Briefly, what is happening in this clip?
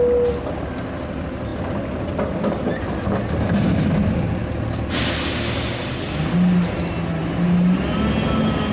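Garbage truck at work.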